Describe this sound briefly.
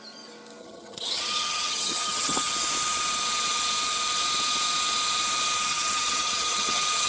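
Handheld hair dryer running, blowing air with a steady high motor whine.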